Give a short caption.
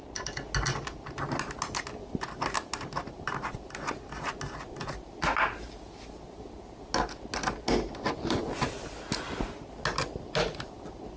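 Small plastic and metal clicks and taps from handling a display mount and driving small screws with a precision screwdriver.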